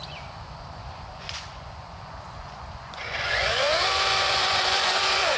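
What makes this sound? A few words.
chainsaw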